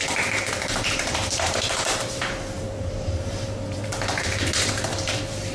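Rapid tapping strikes of hands on a bare arm, percussive massage. They come in two bursts: the first about two and a half seconds long, the second about a second long, shortly before the end.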